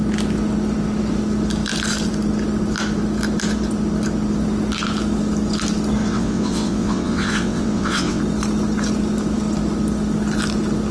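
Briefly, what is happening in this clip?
Vegetable oil heating in a saucepan on a gas burner, giving faint, scattered sharp crackles and pops, about a dozen, as it nears frying temperature. A low steady hum sits underneath.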